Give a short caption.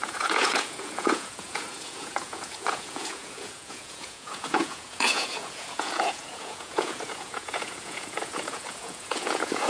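A dog chewing, knocking and pushing a plastic flowerpot about, with irregular sharp clicks and crinkly scraping of the plastic under its teeth and paws.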